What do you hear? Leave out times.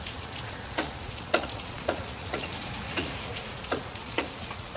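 Steady rain falling.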